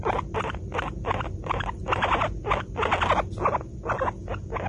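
Guinea pig making a steady series of short, rasping sounds, about three a second.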